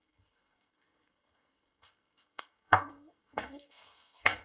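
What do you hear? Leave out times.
Scattered knocks and clinks of a plate and utensils on a kitchen counter while raw chicken pieces are seasoned and handled.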